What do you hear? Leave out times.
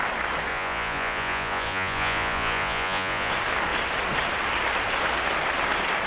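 Audience applause.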